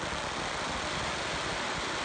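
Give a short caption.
A large spread of boxed firecrackers going off together on the pavement, making a dense, unbroken crackle of bangs.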